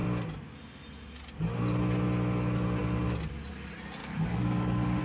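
Renault Kwid's cabin blower fan motor running with a loud, low, steady hum that stops and starts again in spells of about two seconds. It is a noisy blower motor that needs taking out from behind the dashboard and cleaning.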